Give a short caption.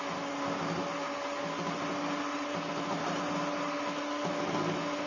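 Electric hand mixer (Multimix Genius Duo) running at a steady speed, its beaters whisking instant coffee, powdered sugar and water in a glass bowl.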